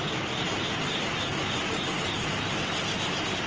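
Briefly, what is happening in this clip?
Graphite pencil hatching on drawing paper.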